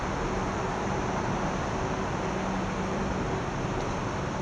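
Steady rumble of an Electrostar electric multiple unit moving through the station, with a faint low hum over it.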